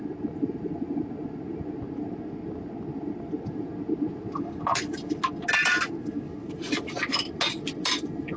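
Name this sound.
soldering tools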